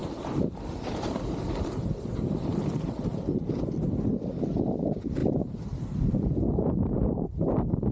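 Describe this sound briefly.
Snowboard sliding and scraping over snow, with heavy wind noise buffeting the action camera's microphone; the rushing noise rises and falls as the rider carves down the run.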